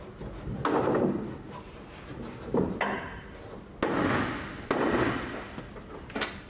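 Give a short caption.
Hull planking work on a wooden boat: scattered knocks, taps and clatter on wood.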